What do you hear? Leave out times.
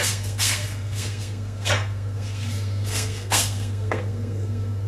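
Handling noises as a plastic milk bottle is fetched and opened.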